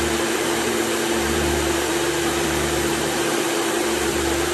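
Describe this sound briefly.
Vintage Hoover canister vacuum cleaner running steadily on carpet, its motor giving a constant whine over an even rushing of air. A low rumble swells and eases unevenly as the wand is worked back and forth.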